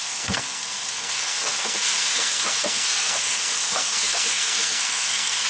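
Raw ground meat and diced vegetables sizzling in a hot frying pan, the hiss growing louder a second or two in. A sharp knock about half a second in, then lighter taps as a spatula stirs the meat in the pan.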